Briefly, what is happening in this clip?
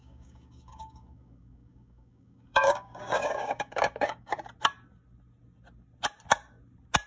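Big Bang Airguns M4 CO2 BB rifle firing at a paper target.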